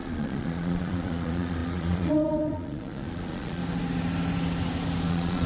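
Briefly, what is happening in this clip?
Northern Class 170 Turbostar diesel multiple unit running past.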